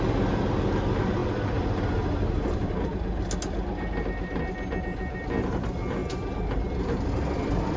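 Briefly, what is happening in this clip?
Hino Profia semi-tractor's diesel engine and road noise heard from inside the cab while driving.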